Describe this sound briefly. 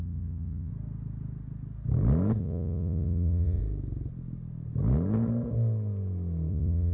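A Honda Civic Type R's turbocharged 2.0-litre four-cylinder runs through an aftermarket Fi Exhaust system with the car standing still.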